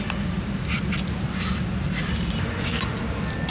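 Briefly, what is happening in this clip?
Green papaya being peeled against the curved iron blade of a bonti: scattered scraping and snicking as strips of peel are sliced off.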